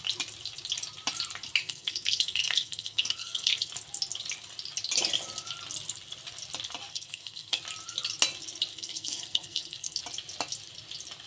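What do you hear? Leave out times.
Fish roe fritters deep-frying in hot oil, with a steady crackling sizzle. A metal spatula clicks and scrapes against the pan as they are turned.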